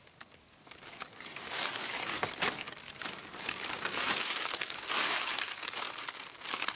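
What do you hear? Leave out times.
Dry leaf litter crunching and rustling as someone moves through it and handles the leaves.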